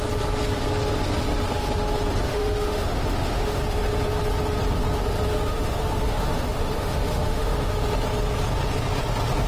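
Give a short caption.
Steady loud rumble of a CSX freight train led by an SD70 diesel locomotive passing close by, with a mid-pitched hum that comes and goes over the first two-thirds.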